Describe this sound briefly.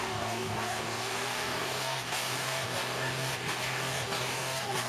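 A 1992 Dodge Dakota pickup's engine running at low revs.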